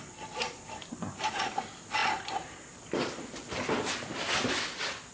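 Cylinder head of a Jaguar 2.4 litre straight-six being rocked and lifted off its rusted block by hand: irregular metal clunks, knocks and scrapes as it works loose.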